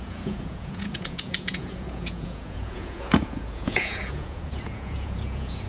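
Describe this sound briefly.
Kitchen knife chopping tomatoes on a wooden cutting board, in short runs of quick taps.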